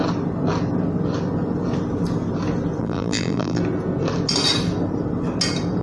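Metal spoon scraping and clinking against a ceramic plate of rice, a few sharp clinks in the second half, the loudest about four seconds in. Soft chewing at about two a second before that, over a low steady hum.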